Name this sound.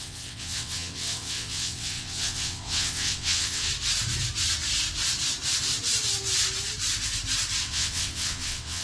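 hand sanding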